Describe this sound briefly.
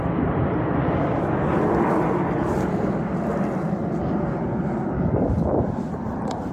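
Low, steady engine drone, likely from a passing vehicle or aircraft.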